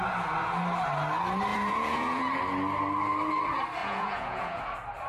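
Drift car sliding sideways, its tyres squealing without a break while the engine revs hard. The engine's pitch climbs for about two and a half seconds, then drops off just before four seconds in.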